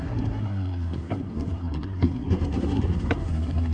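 Small boat's engine running steadily at low speed, a low even hum, with a few short knocks over it.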